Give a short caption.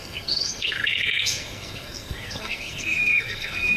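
Songbirds singing.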